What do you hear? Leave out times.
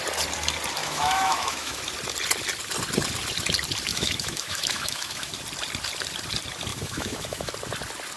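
Domestic ducks and geese dabbling in shallow puddles, their bills splashing and clicking in the water.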